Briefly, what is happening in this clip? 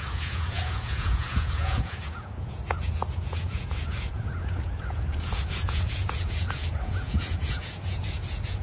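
Brush scrubbing a small stone headstone with rapid back-and-forth strokes, stopping briefly a few times.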